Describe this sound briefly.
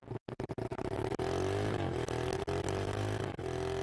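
Lifan 163FML 200cc single-cylinder four-stroke engine on a minibike, revving up and down as it is ridden, its pitch rising and falling again and again, with the sound cutting out briefly a few times. The owner suspects it is running lean under load.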